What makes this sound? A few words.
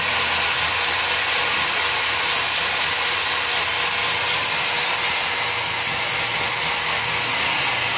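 power tool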